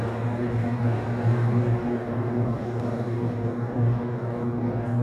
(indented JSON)
{
  "title": "Cullercoats, Sea waves and air flow through found open plastic pipe",
  "date": "2010-01-14 12:31:00",
  "description": "Sea waves and air flow through found open plastic pipe",
  "latitude": "55.02",
  "longitude": "-1.42",
  "altitude": "14",
  "timezone": "Europe/London"
}